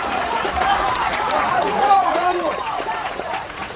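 Several footballers' voices shouting and calling out across the pitch during play, overlapping short cries, with a few short knocks among them.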